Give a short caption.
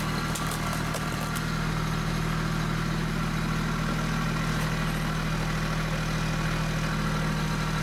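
Kubota B2261 compact tractor's three-cylinder diesel engine running steadily while working the front loader.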